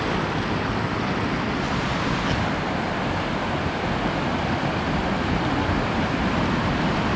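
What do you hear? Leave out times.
Ocean surf breaking on the shore, heard as a steady rush.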